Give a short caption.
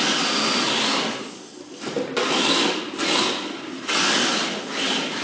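Tamiya TB02D electric RC touring car drifting on a marble floor, its motor and drivetrain whining in spurts as the throttle goes on and off, with brief pauses.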